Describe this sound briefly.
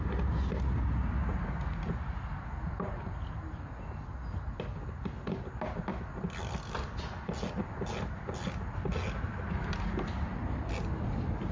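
Ratcheting Torx T25 driver clicking as the air filter housing lid's screws are turned in. Scattered sharp clicks and knocks come first.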